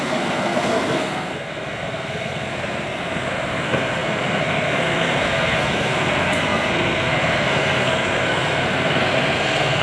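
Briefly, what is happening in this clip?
Heavy Iveco tractor unit's diesel engine running as it hauls a 250-tonne load at walking pace, under the chatter of a crowd of onlookers.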